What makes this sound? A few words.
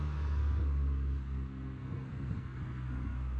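car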